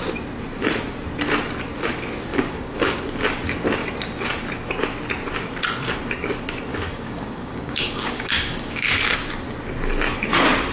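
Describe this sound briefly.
Hard-shell beef tacos being bitten and chewed.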